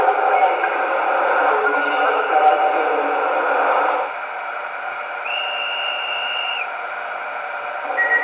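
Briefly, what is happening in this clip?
Model train sound decoder playing recorded City Airport Train sounds through its small onboard speaker.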